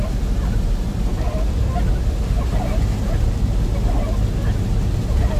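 Steady low rumble of a car being driven on a wet road, heard from inside the cabin: engine and tyre noise.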